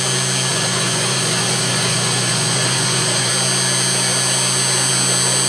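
Sainsmart Genmitsu PROVerXL 4030 V2 desktop CNC router running a program: a steady motor hum with a constant high whine as the Z axis lowers the spindle and bit toward the workpiece.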